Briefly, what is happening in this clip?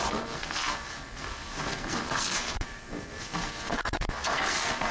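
Scuffling of two men grappling on foam mats: irregular shuffles, rubs and soft thuds of bodies and feet shifting, over a steady hiss, with several sudden brief dropouts in the sound.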